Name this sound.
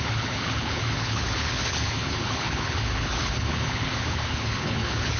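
metal parts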